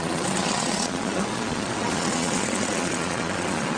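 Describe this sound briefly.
City street traffic.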